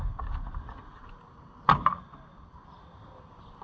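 Homelite Super XL chainsaw being worked by hand while it will not start: a run of light clicks over a fading low rumble, then one sharp knock about two seconds in. The engine does not catch and run.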